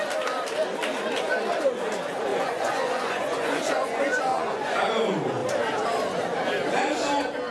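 Crowd chatter: many people talking at once in a large tented space, with no single voice standing out.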